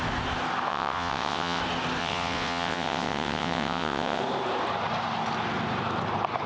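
A motorboat's engine running steadily as the boat passes on the water; its low engine note weakens after the first couple of seconds.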